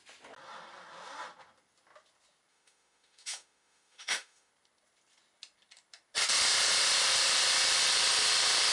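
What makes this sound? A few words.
impact wrench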